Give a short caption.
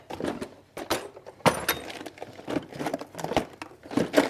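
Rummaging among items on a shelf: irregular knocks, clinks and rustles as things are moved about.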